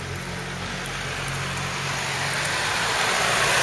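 A car approaching along the road, its tyre and engine noise growing steadily louder as it comes close. A steady low hum runs underneath.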